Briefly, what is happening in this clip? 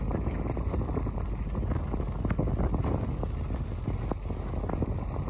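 Car driving on an unsealed dirt and gravel road: a steady loud rumble of tyre and road noise, with many small crackles of stones under the tyres, and wind buffeting the microphone.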